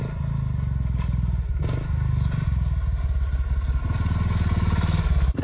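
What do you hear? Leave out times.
Dirt bike engine revving up and down repeatedly as it is ridden around a dirt track.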